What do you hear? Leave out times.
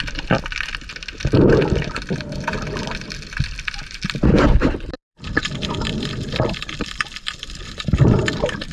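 Sea water sloshing and bubbling around an action camera in the water.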